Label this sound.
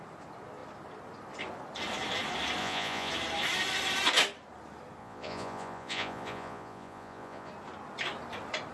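cordless power tool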